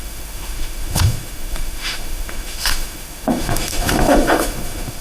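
Crunchy pearl-bead slime being squeezed and kneaded in a small plastic tub, giving scattered crackling pops, with several close together about three and a half seconds in.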